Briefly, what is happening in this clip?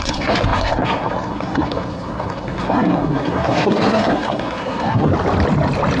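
River water splashing and churning around a swimmer being towed along on a paddleboard leash, with irregular splashes.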